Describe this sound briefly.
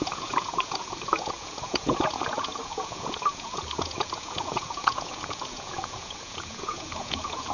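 Underwater reef sound: a dense crackle of short clicks over gurgling, watery noise.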